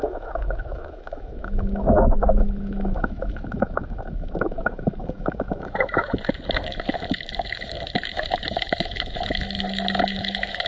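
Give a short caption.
Underwater sound picked up by a camera held just below the surface of the sea: a continuous crackle of small clicks, with a few low thumps.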